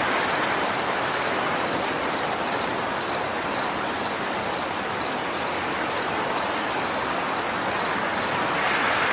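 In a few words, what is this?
insect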